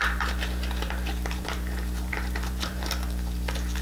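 Soft, scattered wet clicks and crackles of king crab leg meat being handled and eaten, over a steady low electrical hum.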